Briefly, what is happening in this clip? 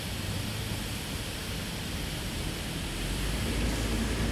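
Steady rush of a large stone fountain's water splashing into its basin, with city traffic behind.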